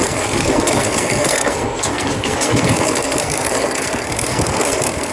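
Bicycle rolling over a rough dirt road: tyre crunch and rattling of the bike over the ruts, with wind on the microphone.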